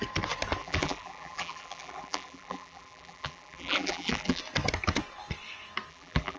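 Computer keyboard keys clicking in two quick runs of typing, with scattered single keystrokes between them and one sharp click at the start.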